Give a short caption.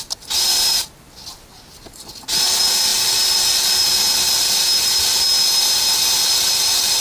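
Flex-shaft drain-cleaning machine's motor spinning its cable inside a clogged sink drain pipe, with a steady whine.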